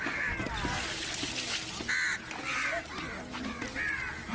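Crows cawing repeatedly in short, harsh calls, several in a few seconds, over a busy background.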